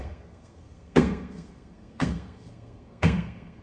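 Four heavy bangs on a door, evenly spaced about a second apart, each with a deep thud and a short ringing decay.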